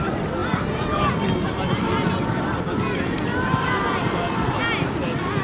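Indistinct talk from several players in a tight team huddle, voices overlapping one another over steady outdoor background noise.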